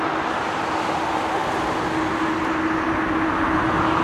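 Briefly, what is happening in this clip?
Jet engines of an Airbus A321-200 climbing out after takeoff.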